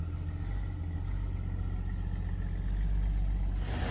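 1971 International Harvester Metro Mite van's engine idling steadily. Near the end the sound turns brighter, with more hiss.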